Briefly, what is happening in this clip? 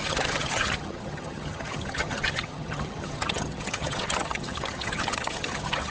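Lumps of wet sand and cement crushed and crumbled by hand in a tub of water: water sloshing and trickling, with gritty crumbling and small clicks that come in uneven bursts.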